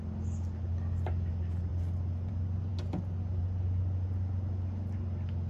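Steady low mechanical hum, like a motor or engine running, with two or three faint short clicks about one and three seconds in.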